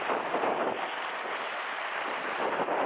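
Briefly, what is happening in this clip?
Sea surf washing and splashing against rocks, with wind buffeting the microphone: a steady rushing noise that swells and eases.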